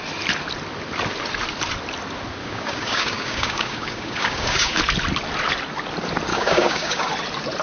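River water rushing, with irregular splashes and wind buffeting the microphone.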